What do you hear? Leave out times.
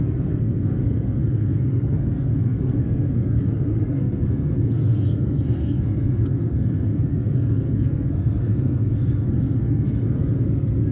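Steady low rumble of a jet airliner's cabin in cruise flight: engine and airflow noise heard from a window seat.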